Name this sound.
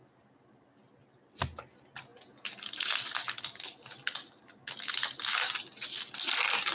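card wrapper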